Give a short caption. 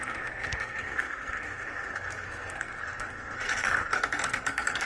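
Glass marbles rolling and clattering through a clear plastic marble run. A few scattered clicks come first.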